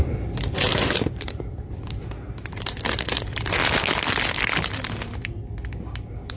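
Crinkling of plastic candy packaging being handled, in two spells: a short one about half a second in and a longer one from about three to four and a half seconds in, with small clicks between, over a steady low store hum.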